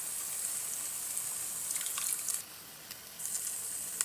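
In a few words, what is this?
frying meat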